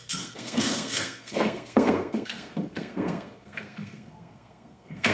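Bar clamps and quick clamps clattering as they are picked up and set down on a plywood workbench: a quick run of sharp clacks and knocks, thinning out after about four seconds, with one last knock near the end.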